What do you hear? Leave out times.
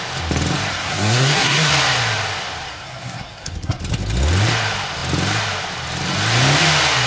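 An old Volvo 140-series car's engine is cranked and catches.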